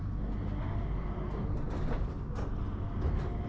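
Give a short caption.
Cabin noise of an airport people-mover train in motion: a steady low rumble with a faint whine and a few scattered clicks and knocks.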